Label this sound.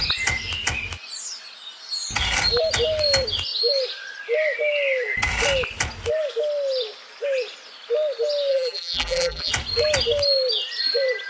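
birds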